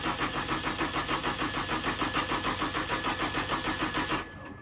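Brand-new Yanmar marine diesel engine running with an even, rapid pulsing beat, then cutting out suddenly about four and a half seconds in.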